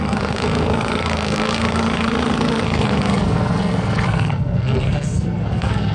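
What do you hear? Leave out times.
Off-road competition buggy's engine revving under load as it drives through a muddy pit and climbs out.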